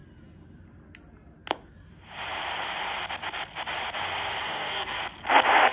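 Two sharp clicks, then an XHDATA D-220 portable radio's own speaker comes up about one and a half seconds in with a steady hiss of static on the medium-wave band, crackling and swelling louder near the end.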